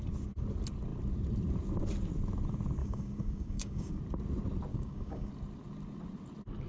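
Small boat's outboard motor running steadily at trolling speed, a constant low hum, with a few short clicks over it.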